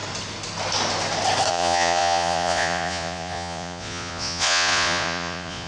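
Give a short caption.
Clattering and scraping noises from an experimental sound performance in an echoing hall, over a steady low hum.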